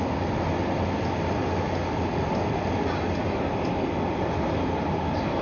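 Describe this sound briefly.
C751C metro train (Alstom Metropolis) running at speed through a tunnel, heard from inside the car: a steady, loud noise of wheels on rail and traction equipment.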